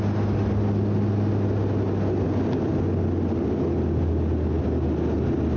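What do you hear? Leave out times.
Cabin noise of a De Havilland Canada Dash 8 Q400 turboprop on final approach.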